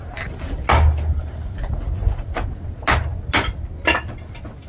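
Mason's trowel knocking and scraping in a metal basin of mortar: a few sharp knocks with quieter scrapes between, the loudest about a second in and two more close together past the three-second mark.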